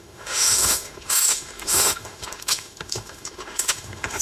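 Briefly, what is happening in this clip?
Spaghetti being slurped and eaten off chopsticks, with light clicks of chopsticks against each other and the bowl.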